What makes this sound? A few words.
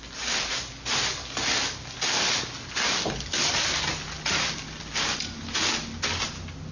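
footsteps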